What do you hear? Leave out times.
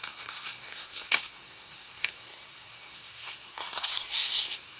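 Cardstock pages and flaps of a handmade paper folio rustling and brushing as hands open and close it, with scattered sharp taps and clicks. A faint steady high hiss runs underneath.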